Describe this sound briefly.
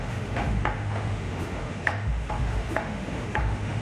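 Minced garlic and crushed red chili sizzling in oil in a nonstick wok.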